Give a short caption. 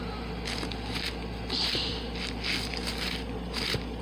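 Irregular scratchy rustling and clicking as a sequined backpack is handled and its sequins are brushed close to the microphone, over a steady low hum.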